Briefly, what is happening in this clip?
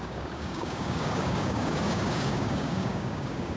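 Sea waves breaking over rocks at the shoreline.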